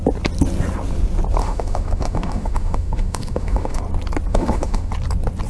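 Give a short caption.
Close-miked mouth sounds of eating a soft cream cake with mango filling: wet chewing and lip smacks, with small clicks of a metal spoon scooping from the plastic box.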